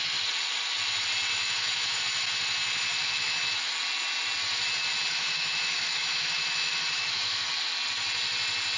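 Cordless angle grinder fitted with a finger belt sander attachment running steadily, its sanding belt working on a crankshaft journal, a continuous whine with a sanding rasp.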